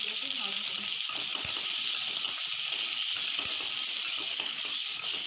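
Pointed gourd (potol) pieces shallow-frying in hot oil in a steel kadai: a steady, even sizzle.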